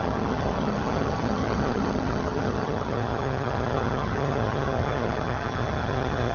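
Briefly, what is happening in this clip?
F/A-18 fighter jet's engines and rushing air heard from inside the cockpit in flight: a loud, steady noise with a low hum and a thin, steady high tone.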